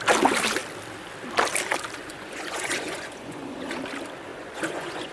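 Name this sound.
water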